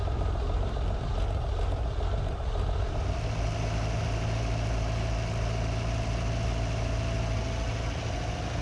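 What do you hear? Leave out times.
Old Ford truck engine being started with freshly fitted points, cap and rotor.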